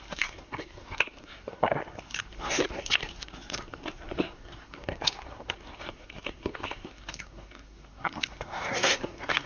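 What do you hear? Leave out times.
A person biting and chewing soft, sauce-coated food, with wet mouth sounds and bites coming at irregular intervals.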